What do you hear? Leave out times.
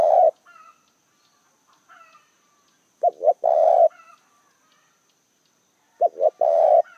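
Spotted dove cooing.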